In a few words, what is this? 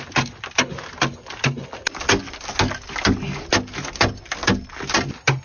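hoe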